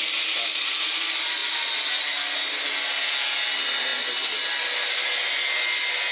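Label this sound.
power tool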